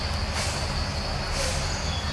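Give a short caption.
Outdoor ambience with a steady, high-pitched insect drone over a low background hum, and a few faint clicks.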